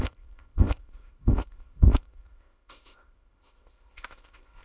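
Four short, soft thuds in quick succession as peeled bananas are set down one after another on a metal cake tray, followed by faint rustling and clicks near the end.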